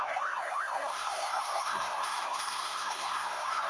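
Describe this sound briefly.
Sirens of several Mossos d'Esquadra police vans sounding together: a slow rising-and-falling wail throughout.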